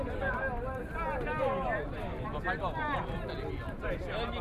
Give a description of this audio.
A group of young people through a network awareness, Nearly six million people participated in the call for protest march, Taiwan's well-known writers and directors involved in protests and speeches, Binaural recordings, Sony PCM D50 + Soundman OKM II